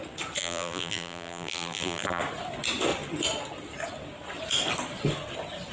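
Close-up eating sounds: chewing and lip smacks while eating duck curry and rice by hand, as a string of short, irregular clicks and smacks.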